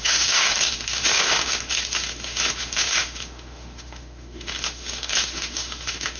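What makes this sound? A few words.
card wrapper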